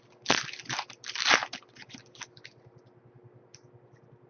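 Foil trading-card pack wrapper being torn open and crinkled by hand, in several crackling bursts over the first two and a half seconds, loudest about half a second and one and a half seconds in, then only a few faint ticks.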